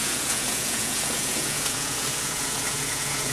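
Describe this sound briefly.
Slices of hickory-smoked buckboard bacon sizzling in a nonstick frying pan.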